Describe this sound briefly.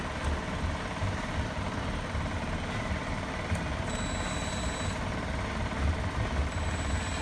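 Cordless drill driving the short screws of a carpet extractor's pump clamp. Its high motor whine comes in three short runs, over a steady low rumble.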